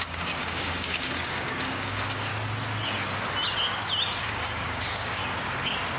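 Hot oil sizzling steadily in a frying pan over a charcoal fire, with a low steady hum underneath. A bird chirps a few times about two and a half to three and a half seconds in.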